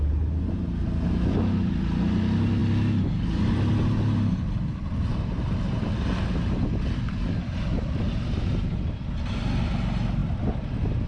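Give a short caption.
Off-road rock buggy's engine running and revving up and down unevenly, with scattered knocks and clunks throughout.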